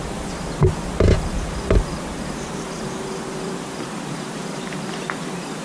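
Three short, sharp knocks within the first two seconds, then quiet outdoor background with a faint steady hum and one small click near the end.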